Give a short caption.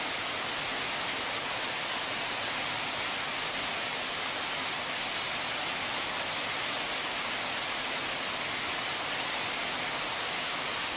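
Heavy rain pouring down in a steady, dense hiss, with no let-up.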